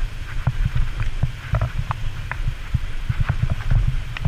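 Muffled low rumble with irregular clicks and knocks: a bike-mounted GoPro in its housing jolting as the bicycle rides over a rough, muddy towpath.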